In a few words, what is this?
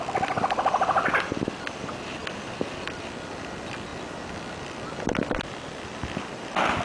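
forest ambience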